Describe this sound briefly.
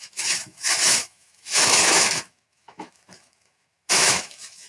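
Sheets of tissue paper rustling and crinkling as they are handled and pulled apart, in a string of short bursts.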